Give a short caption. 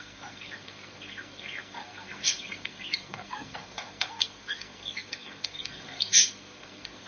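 Budgerigars chirping and chattering in their cage: a steady scatter of short, high chirps.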